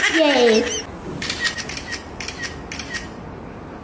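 A run of faint, light clicks at irregular spacing, some ten or so over about three seconds, starting about a second in.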